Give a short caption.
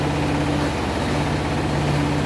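Stationary engine driving a rice milling machine, running steadily under load as grain is hulled and milled. The hum holds steady.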